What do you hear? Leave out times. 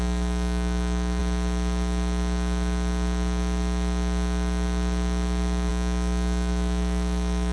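Loud, steady electrical mains hum: a buzzy, unchanging hum with many overtones.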